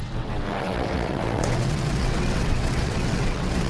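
World War II propeller fighter plane flying past in a film dogfight, its engine note falling in pitch, then a sudden burst of rapid machine-gun fire from about one and a half seconds in that runs on to the end.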